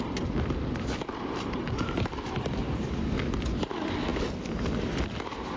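Tennis rally: sharp racquet-on-ball strikes and players' footsteps on the court, coming at irregular intervals over a steady hiss of crowd and recording noise.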